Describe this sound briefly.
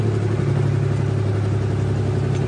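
Small fishing boat's engine running steadily under way.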